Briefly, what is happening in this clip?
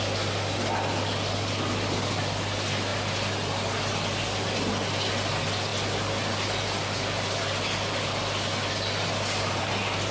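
Saltwater aquarium running: a steady rush of circulating water over a constant low hum.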